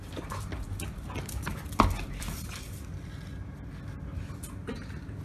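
Footsteps of a man and a large dog's paws scuffing and clicking on a concrete floor, a run of short irregular taps, with one sharp knock about one and a half seconds in.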